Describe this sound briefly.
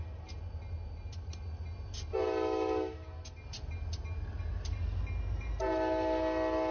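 Wheeling & Lake Erie diesel locomotive's air horn sounding its chord.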